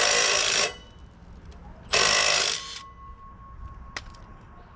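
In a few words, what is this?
cordless drill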